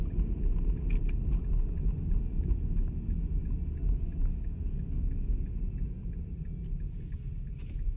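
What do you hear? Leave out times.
Low rumble of road and engine noise inside the cabin of a 2006 Mazda 6 manual, driven at low speed.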